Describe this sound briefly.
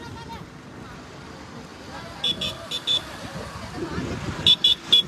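Roadside outdoor sound of a group on foot, with scattered voices.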